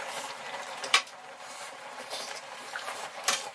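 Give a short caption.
A metal fork clinking and scraping against a ceramic bowl.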